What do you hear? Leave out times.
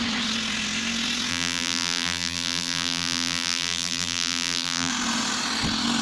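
Harbor Freight pressure-pot sandblaster blasting a teak rocking chair: a loud, steady hiss of compressed air and abrasive striking the wood.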